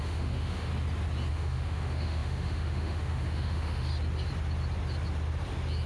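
Motorboat engine running steadily with the boat underway, a constant low drone under the rush of wind and churning wake water.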